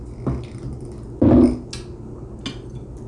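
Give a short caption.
Metal fork clinking and scraping against a glass baking dish of spaghetti.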